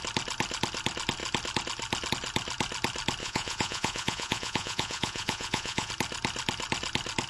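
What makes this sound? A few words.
model engine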